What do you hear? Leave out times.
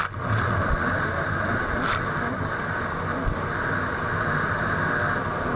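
Two-stroke jet ski engine running steadily at speed, with wind and water rushing past.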